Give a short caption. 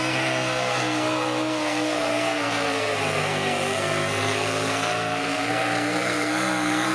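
V8 hot rod pulling tractor engine running at high revs under heavy load while pulling a sled.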